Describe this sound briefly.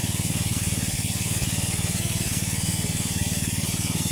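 A steady, unchanging hiss like spraying water, with a low hum beneath it.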